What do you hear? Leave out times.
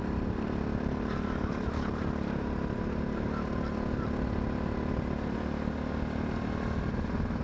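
Go-kart engine heard from the driver's seat, running continuously, its pitch rising and falling as the throttle opens and eases through the corners.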